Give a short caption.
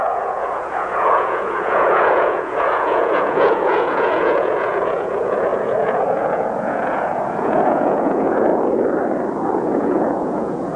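Grumman X-29's single General Electric F404 turbofan giving a steady, continuous jet noise as the aircraft flies by in the air.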